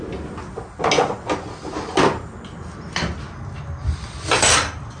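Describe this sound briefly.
Kitchen handling sounds: scattered knocks and clicks as a jar of tomato paste is opened, its plastic lid set down, and paste spooned into a frying pan.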